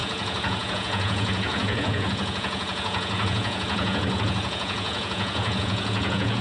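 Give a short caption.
Concrete mixer machine running.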